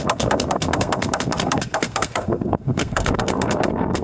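Paintball marker firing in rapid strings of shots, with a short break about two and a half seconds in.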